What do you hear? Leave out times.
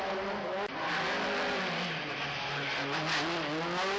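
Rally car engines revving up and down through a tight corner, one car after another, pitch falling on braking and downshifts and climbing hard on the throttle out of the corner.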